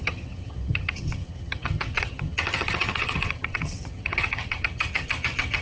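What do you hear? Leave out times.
Plastic 50 ml screw-cap centrifuge tube handled in the hands, giving faint light plastic clicks.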